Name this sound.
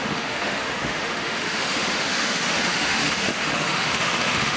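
car engine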